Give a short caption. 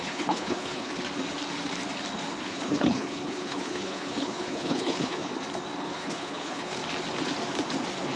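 High-speed mobility scooter's electric drive running steadily as it rolls along a trail, with a humming tone and scattered rattles and knocks from the bumps.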